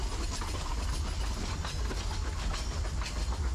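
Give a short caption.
Narrow-gauge steam train running along the track, heard from a carriage's open end platform: a steady rumble with the wheels clicking over the rail joints.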